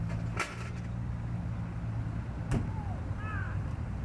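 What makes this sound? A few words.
fire engine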